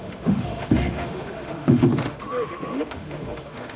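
Indistinct chatter of several people, with a few dull low thumps about half a second, one second and two seconds in.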